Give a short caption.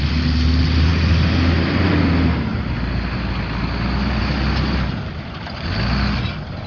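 Fire truck's Cummins six-cylinder turbo diesel engine running.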